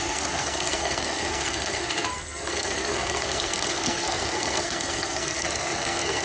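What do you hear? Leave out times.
Toy RC crawler bulldozer running: its small electric drive motors and gearboxes give a steady whirring rattle as it pushes dirt.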